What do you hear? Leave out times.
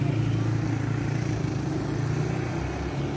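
Street traffic: motor vehicle engines running steadily close by, with motorcycles riding past.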